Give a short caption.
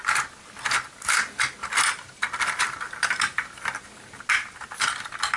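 Hard plastic parts of a model engine kit clicking and rattling as pistons and connecting rods are snapped onto the plastic crankshaft in its clear block.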